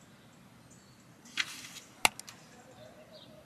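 A short swish, then about half a second later a single sharp snap, the loudest sound, followed by a couple of tiny clicks, over faint outdoor background.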